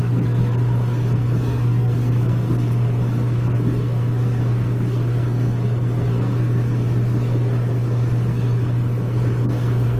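Maytag clothes dryer running mid-cycle on a sensor dry: a steady, even hum from the motor and drum with no change in pitch or level.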